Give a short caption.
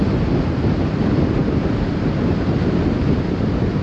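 Steady rush of tyre and wind noise from a vehicle driving at speed on concrete pavement, with wind buffeting the microphone.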